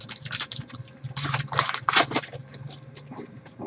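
Topps Finest card pack wrappers crinkling and cards being shuffled by hand: a quick, irregular run of crackles and rustles, busiest in the middle, with a faint steady hum underneath.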